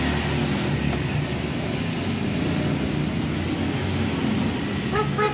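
Steady low rumble of road traffic passing by. A brief pitched tone comes in about five seconds in.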